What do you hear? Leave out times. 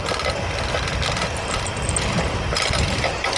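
Bicycle ride noise: a steady low rumble of wind and tyres.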